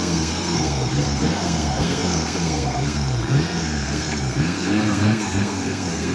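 Off-road vehicle engine revving up and down over and over, about two revs a second, as a vehicle is pulled out of a mud pit on a winch cable.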